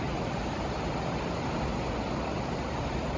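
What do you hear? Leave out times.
Steady rushing noise of a fast-flowing, flooded river, with a low rumble underneath.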